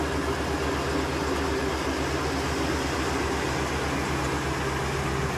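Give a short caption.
Rice combine harvester running steadily as it works through the crop: a continuous deep engine hum with the drone of its threshing machinery.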